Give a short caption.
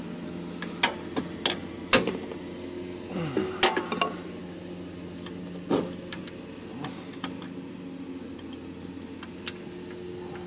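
Hammer striking a center punch on the steel axle mounting tab to mark the drilling spot.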